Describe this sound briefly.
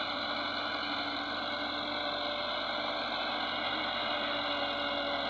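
Massey Ferguson 385 diesel tractor engine running steadily at an even pitch while pulling a laser land leveller, under light load with little soil in the leveller.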